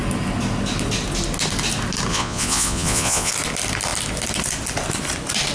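Small clear plastic packet crinkling as it is handled and opened to take out a new regulator filter. The irregular crackles thicken about one and a half seconds in and thin out near the end.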